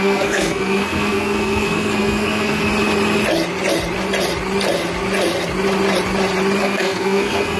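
Electric blender motor running steadily as it blends garlic paste with oil, lemon juice and mayonnaise into garlic sauce. It cuts in suddenly; about three seconds in, its steady whine gives way to a slightly lower, uneven note with irregular knocks.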